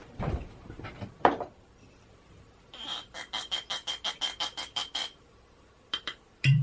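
A glass whisky bottle handled at the microphone: a thump and a few clicks, then a run of fast ticks at about six a second for two seconds. About six and a half seconds in comes a sharp pop with a brief low hum, the stopper coming out of the bottle.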